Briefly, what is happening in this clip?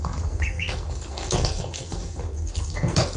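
Week-old ducklings peeping in short high notes while they eat and drink, with bills tapping and dabbling in the feed and water dishes.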